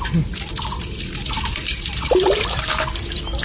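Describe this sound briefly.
Water splashing and dripping as a mesh net full of small tengra catfish is shaken out into a pot.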